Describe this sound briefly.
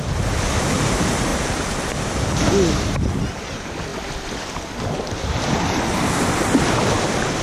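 Small surf waves washing up onto a sandy beach at the shoreline, the hiss swelling and easing as each wave comes in, with wind rumbling on the microphone.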